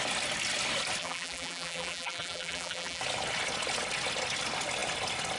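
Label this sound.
water pump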